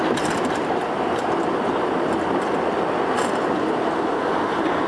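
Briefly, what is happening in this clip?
R62A subway train running at speed through a tunnel, heard from inside the front of the car: a steady, loud rumble of wheels on rail.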